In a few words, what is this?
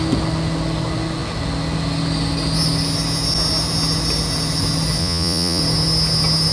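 insects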